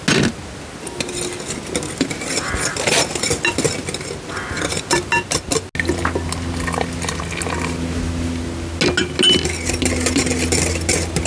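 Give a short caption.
Wire whisk beating a liquid mixture in a glass bowl, clinking rapidly against the glass in two spells.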